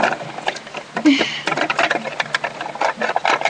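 Light plastic clicks and taps, with some rustling, as a Littlest Pet Shop figure is handled at the door of a plastic toy playset and the door is swung open. A couple of brief vocal sounds come in near the start and again about a second in.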